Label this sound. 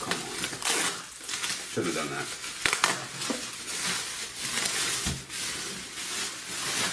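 plastic wrap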